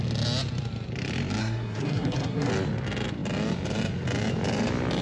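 Dirt bike and sport quad engines running and revving, the pitch rising and falling again and again with the throttle as they ride wheelies.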